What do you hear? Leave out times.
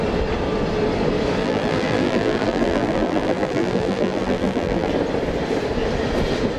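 Freight cars of a BNSF manifest train rolling past: a steady rumble and clatter of steel wheels on the rails, with clickety-clack over the rail joints.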